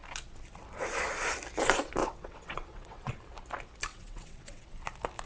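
Close-miked eating of fried chicken: biting into a piece and chewing, with crunching and many small clicks. The loudest crunch comes about one and a half seconds in.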